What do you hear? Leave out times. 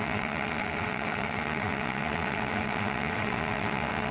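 Gyrocopter engine and pusher propeller running steadily in cruise flight, with a constant rush of airstream noise over the open cockpit.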